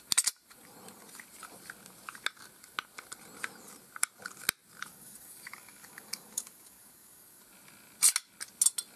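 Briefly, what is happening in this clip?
Scattered small metal clicks, clinks and scrapes of a Stanley 99E utility knife being handled and fitted together: its zinc die-cast body halves and blade knocking against each other.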